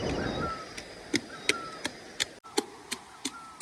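A quick, regular series of faint sharp ticks, about three a second, each with a short falling chirp, over a faint hiss that dies away about a second in.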